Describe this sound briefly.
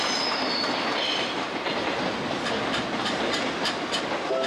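Freight train of container wagons rolling past with a steady rumble and faint high squealing tones.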